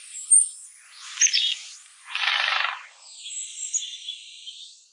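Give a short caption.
Townsend's warbler bathing in a shallow stone birdbath: several short bursts of splashing and wing-fluttering in the water, one after another.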